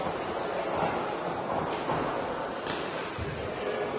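Low background murmur of a sports hall during an amateur boxing bout, with a few faint knocks.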